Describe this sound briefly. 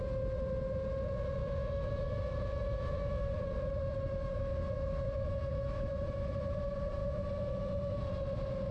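FPV quadcopter's motors and propellers whining at a steady high pitch in flight, wavering slightly up and down, over a constant low rushing noise.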